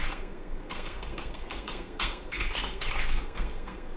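Typing on a computer keyboard: a run of quick, irregular key clicks with short pauses between bursts.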